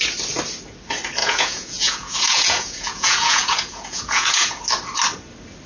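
Printed paper picture crinkling and rustling as it is bitten off and chewed, in an irregular run of crackly rustles that stop near the end.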